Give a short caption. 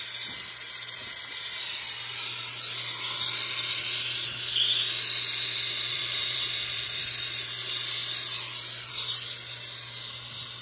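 Soldering torch flame hissing steadily and high-pitched while it heats copper refrigerant line joints at a condenser's service valve.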